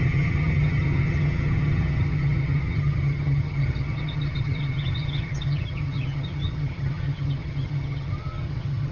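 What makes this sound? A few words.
rumble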